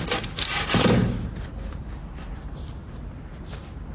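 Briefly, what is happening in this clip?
Hands handling soft baked yeast buns on a parchment-paper-lined baking tray.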